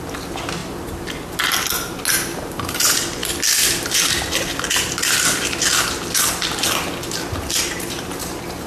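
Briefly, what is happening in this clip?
Crisp crunching and chewing of strawberry wafer cookies by a dog and a baby, close to the microphone.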